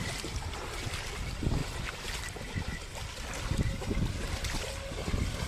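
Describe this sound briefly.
Muddy water splashing and sloshing in irregular bursts as a pair of bullocks wade and drag a plough through a flooded paddy field, with wind rumbling on the microphone.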